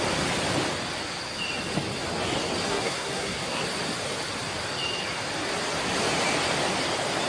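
Sea surf washing up a sandy beach, a steady rush of noise, with a few brief high chirps over it.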